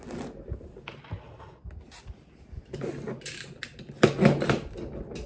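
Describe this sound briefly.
Cardboard parcels being opened and unpacked by hand: box flaps, paper and honeycomb kraft-paper wrap rustling, crinkling and tearing in irregular bursts, with a few sharp knocks of boxes set down.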